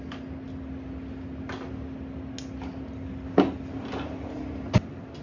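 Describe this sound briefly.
Scattered light clicks and knocks of small objects being picked up and set down.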